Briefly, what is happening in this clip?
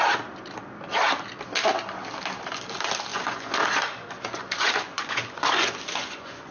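Foil-wrapped Triple Threads card packs crinkling and crackling as they are handled, slid out of their cardboard box and torn open.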